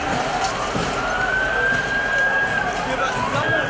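A police vehicle siren wailing in a slow rise and fall over the voices of a crowd in the street.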